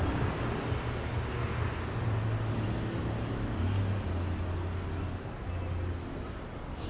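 Busy city street traffic: steady road-vehicle noise with a low engine hum, easing off slightly near the end.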